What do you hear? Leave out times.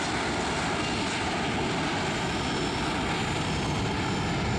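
A Boeing 757-200's two jet engines running steadily as the airliner moves along the runway on the ground.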